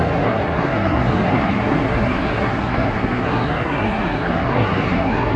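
Steady background rumble and hum of a ferry port, with a faint steady machine tone running through it.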